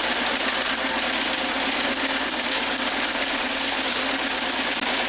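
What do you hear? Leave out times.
Working model of a Marion 91 steam shovel running: a dense, steady clatter of its gears, chains and drums as it swings and digs gravel.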